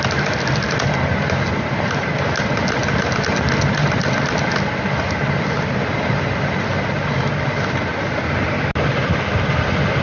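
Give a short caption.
Homemade servo's DC gear motor running through its metal gearbox, giving a steady hum with a faint whine.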